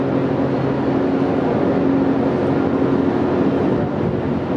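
Steady hum with a constant low drone, unchanging throughout, like a running machine.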